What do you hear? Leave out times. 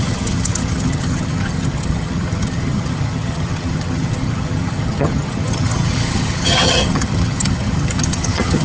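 Spicy stir-fried chicken (dak-galbi) sizzling steadily as it is stirred in a hot pan.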